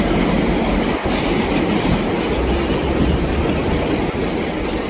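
GO Transit bilevel commuter train running on the rail tracks, a steady, loud rolling rail noise with a low rumble.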